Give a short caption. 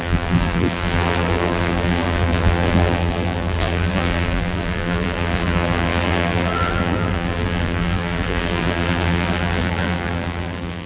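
Steady low engine drone under wind noise on the microphone.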